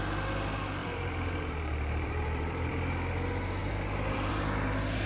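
New Holland tractor's diesel engine running steadily under load as it pulls a disc harrow through loose, dry soil.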